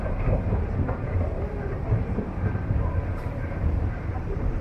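Escalator running under a rider, a steady low rumble with faint irregular clicks.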